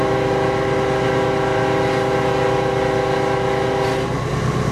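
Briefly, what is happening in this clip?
Locomotive air horn sounded from inside the cab, a chord of several tones, in the grade-crossing pattern: two long blasts, a short one.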